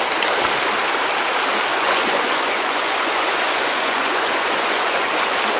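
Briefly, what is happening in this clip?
Shallow river running fast over stones: a steady rushing and rippling of water.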